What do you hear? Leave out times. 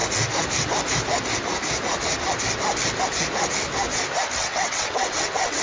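Red-handled hand pruning saw cutting through a wooden branch.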